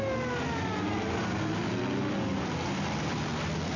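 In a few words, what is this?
siren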